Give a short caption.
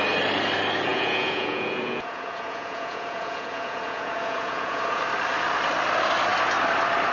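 Heavy farm machinery driving past one after another.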